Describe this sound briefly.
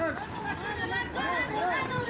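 Several voices of players and spectators shouting and calling across a football pitch, overlapping and unintelligible.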